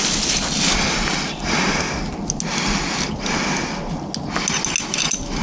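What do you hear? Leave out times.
Climbing rope being handled and pulled through the hands, rustling against itself and dry leaves, with sharp metallic clicks of a carabiner.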